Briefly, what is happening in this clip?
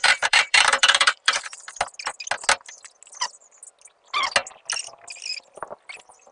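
Metal hand tools clicking and clinking against a steering tie rod as a replacement tie rod end is fitted. The sharp clicks come irregularly.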